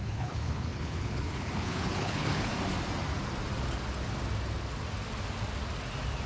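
City street traffic: a steady low rumble, with a vehicle passing by and swelling loudest about one and a half to two and a half seconds in.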